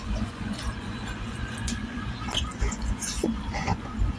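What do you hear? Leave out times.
Close-up chewing and fingers mixing rice on a plate, with scattered small clicks and a low rumble.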